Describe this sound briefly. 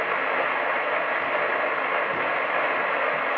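Medium-wave AM radio receiver giving out a steady hiss with no programme audio, cut off above about 4 kHz, with a few faint clicks of static.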